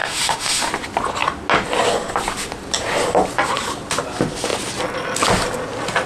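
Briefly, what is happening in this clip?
Folded paper signatures for a journal being handled and fanned: dry paper rustling and crisp flicks, with a few dull knocks of the stack against the wooden table.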